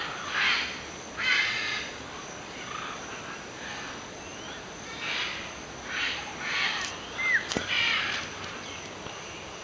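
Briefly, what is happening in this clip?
A flock of scarlet and great green macaws calling: repeated harsh squawks, often overlapping, with short gaps and a few brief rising whistles.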